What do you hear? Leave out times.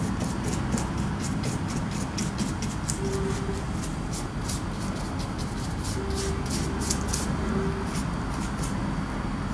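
Paintbrush strokes on bare wood.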